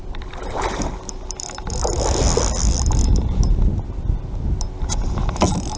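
Wind buffeting the microphone, strongest about one and a half seconds in, over water slapping a kayak hull, with scattered clicks from a Daiwa Fuego spinning reel being cranked while reeling in a hooked fish.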